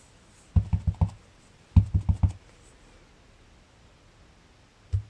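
Clear acrylic stamp block knocking down onto paper on a craft mat while a stamp is pressed onto a card. There are two quick runs of about four dull knocks each, the first about a second in and the second a second later, then a single knock near the end.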